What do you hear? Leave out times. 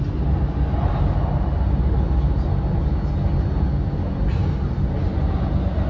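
Alicante tram in motion: a steady low rumble that does not let up.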